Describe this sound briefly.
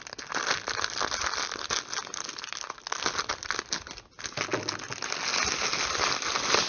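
Plastic poly mailer crinkling and rustling as it is cut open with scissors.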